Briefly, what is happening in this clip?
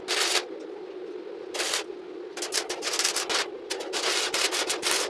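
Stick arc welding on a steel window grill.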